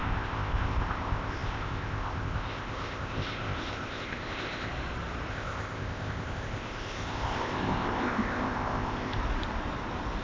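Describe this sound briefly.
Alsthom diesel-electric locomotive's engine running in a low, steady rumble as the train approaches at a crawl, getting gradually louder.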